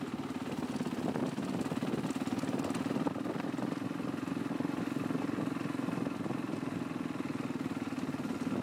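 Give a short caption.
Motocross dirt bike engines running at a fairly steady pitch.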